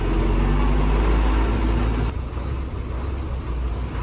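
Bus diesel engine running under load, heard from inside the cabin as a loud low rumble with a steady engine note. About halfway through, the note fades and the sound eases slightly, while the rumble carries on.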